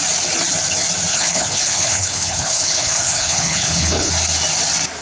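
Coarsely ground shallots, garlic and curry leaves sizzling steadily in hot sesame oil in a clay pot as they are stirred with a wooden spatula, sautéed until they soften and shrink. The sound drops off suddenly near the end.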